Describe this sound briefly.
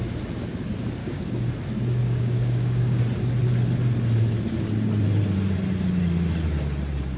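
Mercury Pro XS outboard motor running at speed, pushing the boat along with water rushing and splashing in its wake.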